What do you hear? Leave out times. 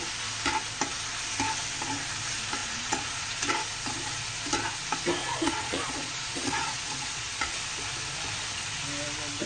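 Chicken 65 in a thin sauce sizzling and steaming in a hot non-stick frying pan, water just added. A metal slotted spatula stirs it, scraping and tapping against the pan in irregular clicks.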